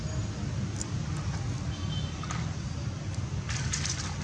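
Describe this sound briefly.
Steady low outdoor rumble with a few light crackles and clicks.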